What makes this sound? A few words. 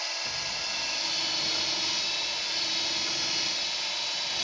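drill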